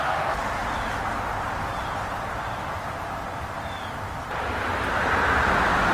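Steady background noise with a few faint, short high chirps; it shifts and grows a little louder about four and a half seconds in.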